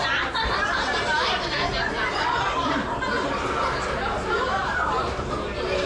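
Indistinct chatter of voices in a restaurant dining room, going on steadily with no clear words.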